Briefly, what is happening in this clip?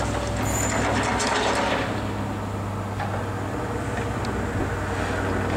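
PESA Elf EN76 electric multiple unit arriving slowly at a station platform.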